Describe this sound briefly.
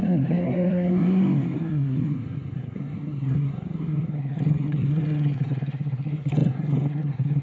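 Old trail motorcycle's engine revving up and down over and over as it is ridden in tight turns and slides on dirt.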